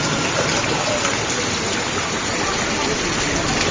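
Steady hiss of rain and running water on a flooded street, with faint voices in the background.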